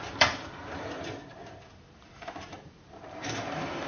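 Sliding doors of a built-in wardrobe being moved along their track, with a sharp knock about half a second in and quieter rolling and rubbing after it.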